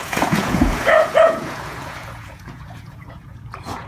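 A dog leaps into a swimming pool with a splash, and the rush of water fades over the next couple of seconds. Partway through, a dog barks twice in quick succession, the loudest sounds here.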